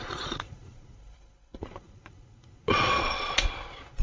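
A man sipping coffee from a mug: a short slurp at the start, a few faint swallowing clicks, then a satisfied sigh, an 'ahh', about three seconds in.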